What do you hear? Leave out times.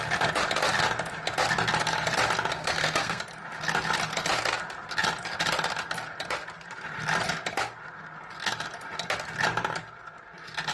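Glass marbles rolling and clattering around the plastic funnel bowls of a marble run and dropping through its tubes into a tub of marbles.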